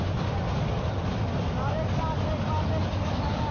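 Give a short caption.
Fairground crowd chatter, many overlapping voices over a steady low rumble.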